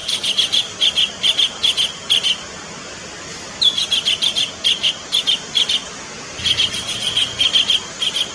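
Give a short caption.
Collared kingfisher calling.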